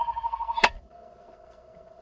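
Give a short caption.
Forest birds chirping densely.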